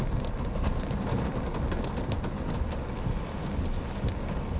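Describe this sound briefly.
Heavy rain pelting a moving car's windshield and roof, over a steady low rumble of road and wind noise.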